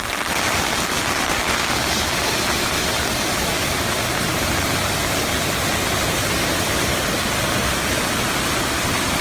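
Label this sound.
rain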